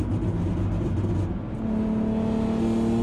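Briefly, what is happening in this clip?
BMW E36 323i's M52B25 straight-six with headers and a loud, straight-piped exhaust, heard from inside the stripped, caged cabin while driving hard.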